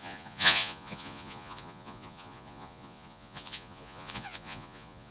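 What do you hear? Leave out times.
Freshly lit wood-and-kindling fire crackling and popping in a perforated metal fire basket.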